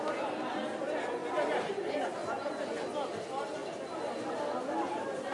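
Grocery store ambience: many voices chattering at once, overlapping into a steady murmur of conversation.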